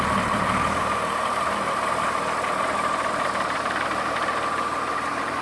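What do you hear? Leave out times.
White 6124 Workhorse tractor's diesel engine running steadily, with a steady high whine over the engine note.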